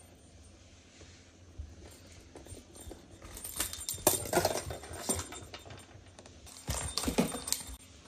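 Kitten batting a small plastic toy ball across tatami and a wooden floor: irregular light knocks and rattles with scampering paws, busiest about four seconds in and again around seven seconds.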